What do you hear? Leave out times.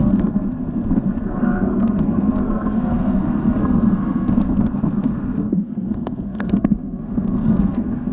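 Mountain bike riding fast down a rough gravel and dirt trail, heard from a camera mounted on the bike: a steady low rumble of tyres and wind, with frequent clicks and rattles as the bike goes over stones and bumps.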